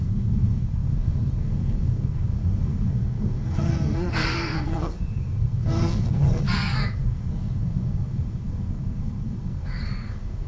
Soundscapes > Nature
Bees on lavender in the summer
The recorder was placed next to a row of lavender in a sunny garden on a hot day. Bees coming and going and the low rumble of a distant aeroplane can be heard.
bee, bees, buzzing, field-recording, garden, lavender, summer